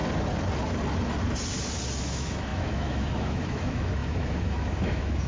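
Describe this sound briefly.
Heritage diesel train engine running loud and steady.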